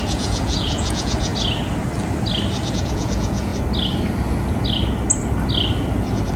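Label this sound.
bird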